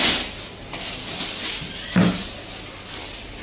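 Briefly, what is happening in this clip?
Clear plastic wrap rustling and crackling as it is pulled off a cardboard box.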